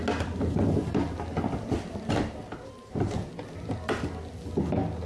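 Plastic clicks and knocks from a Britânia Fortis blender's jar and lid being handled: the lid is worked on the jar and the jar is moved about. The loudest knock comes about four and a half seconds in.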